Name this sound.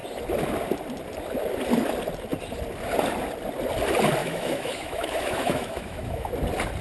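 water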